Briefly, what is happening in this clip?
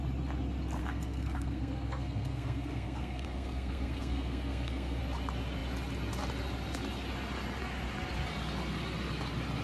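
Ford F550 truck engine idling steadily, with scattered crunching footsteps on gravel.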